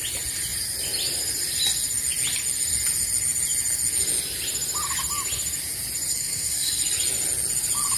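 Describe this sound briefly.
Outdoor ambience: birds chirping a few times over a steady, high-pitched drone and a pulsing background call.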